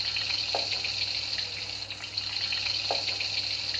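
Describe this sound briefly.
Rain falling steadily: an even hiss.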